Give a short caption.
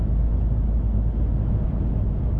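Steady engine and road noise inside a truck cab cruising at motorway speed, a low even drone that does not change.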